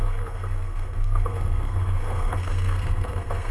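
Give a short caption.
BMW 335d driving fast through a slalom on snow, heard from a camera mounted low on the outside of the car. The main sound is a steady low rumble of wind buffeting the microphone over engine and tyre noise, with a few sharp ticks.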